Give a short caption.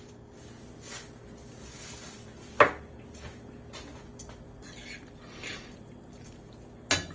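Fork tossing bucatini in a thick, creamy carbonara sauce in a frying pan: soft wet squelching, with three sharp taps of the fork against the pan.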